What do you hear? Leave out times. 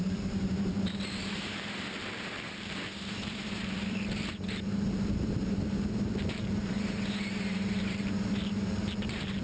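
Electric motors and propellers of a hobby tricopter humming at a steady pitch, heard from a camera mounted on the craft.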